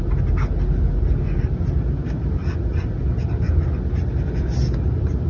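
Ecoline brush pen stroking across sketchbook paper: a run of soft, irregular scratchy strokes.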